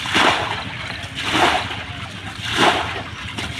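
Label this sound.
muddy water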